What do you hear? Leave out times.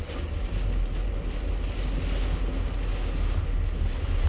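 Heavy rain on a car's windshield and roof, heard from inside the cabin while driving, with wet-road tyre noise and a low engine rumble.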